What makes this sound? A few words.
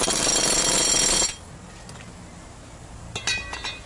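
impact wrench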